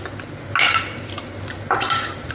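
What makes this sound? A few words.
mixing bowl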